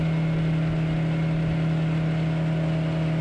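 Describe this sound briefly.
Suzuki 9.9 outboard motor running steadily at an even cruising pitch, heard from aboard the small aluminium boat it drives.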